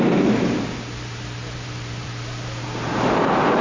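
A rushing noise fades out within the first second, leaving only a faint low hum of the old soundtrack. A rushing rumble swells back in from about three seconds in.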